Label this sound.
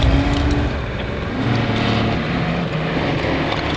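tractor engine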